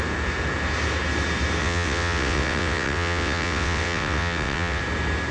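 Amtrak Superliner bilevel passenger cars rolling past at low speed on departure: a steady low rumble of wheels on rail, with a thin steady high whine over it.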